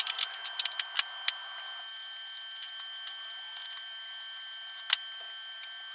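A quick run of about eight light clicks and clinks as black iron pipe fittings are handled and set down, then a single sharper knock a few seconds later, over a steady background hiss.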